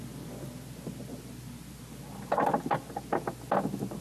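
Glider cockpit handling noise: near quiet at first, then a cluster of short knocks and clicks starting about two and a half seconds in.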